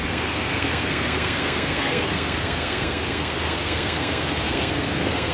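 Water falling in an indoor fountain: a steady, even rush of water that holds unchanged throughout.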